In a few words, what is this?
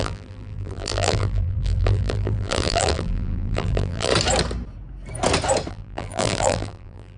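sewing machine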